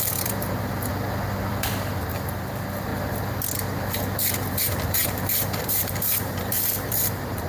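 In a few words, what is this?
ratchet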